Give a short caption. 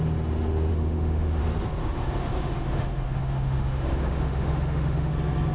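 Caterpillar diesel of a Peterbilt semi truck running steadily at highway speed, heard inside the cab, with a faint high whine over the engine note.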